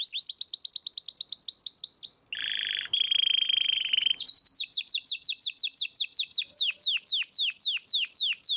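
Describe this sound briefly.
Domestic canary singing.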